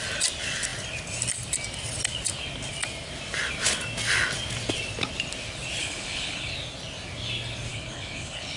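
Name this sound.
hand tools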